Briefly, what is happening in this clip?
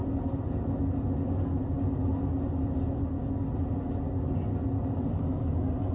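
Ferry's diesel engines droning steadily, a loud low hum with a constant pitch, heard from inside the ship.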